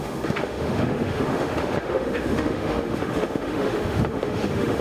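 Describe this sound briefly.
A 1928 German-built wood-fired steam locomotive running with its train, the wagons clattering steadily over the rails. Its steam whistle gives three short toots.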